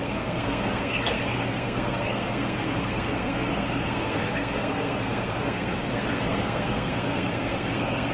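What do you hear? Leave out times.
Mazda CX-9 engine idling steadily with the air conditioning running, as its AC system is charged with Freon through a manifold gauge set.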